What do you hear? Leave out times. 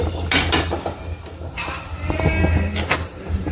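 A metal spoon or ladle knocking and clinking against an aluminium stock pot and a frying pan, a few separate sharp knocks.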